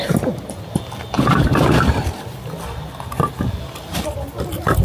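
Split firewood pieces knocking together as they are laid crosswise in a log-cabin stack by gloved hands. The knocks are separate and irregular, with a busy cluster about one and a half to two seconds in and single knocks later on.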